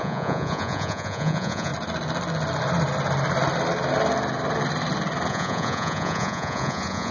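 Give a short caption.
Several demolition derby cars' engines running and revving as the cars accelerate and manoeuvre, a loud, steady mix of engines with pitch rising and falling.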